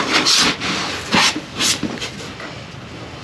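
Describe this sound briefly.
A person moving about and handling things.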